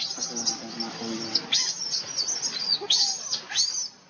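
Newborn macaque crying in a rapid string of high-pitched, wavering squeaks and chirps, with louder bursts about halfway through and again near the end before it falls quiet.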